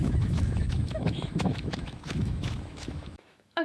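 Hurried running footsteps on dirt and grass, an irregular patter of knocks over a rough low rumble from the jostled handheld camera. It cuts off abruptly near the end.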